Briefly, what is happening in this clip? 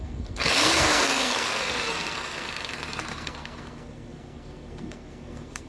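Electric jigsaw sawing into a rubber car tyre's tread.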